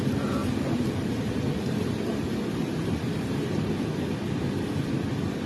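Steady low rumble of a car driving on a wet road, heard from inside the cabin: engine and tyre noise on wet pavement.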